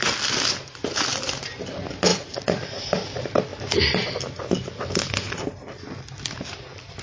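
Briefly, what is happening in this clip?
Shiny gift-wrapping paper crinkling and tearing as hands pull it open.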